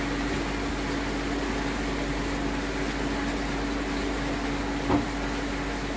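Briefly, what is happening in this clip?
Steady machine hum with one constant tone and a noise haze, from a running motor such as a pump or fan.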